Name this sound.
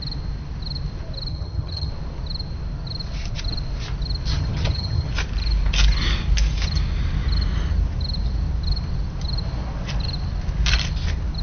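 cricket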